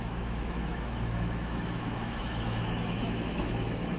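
Avanti West Coast Class 221 Super Voyager diesel multiple unit's underfloor diesel engines running with a steady low drone.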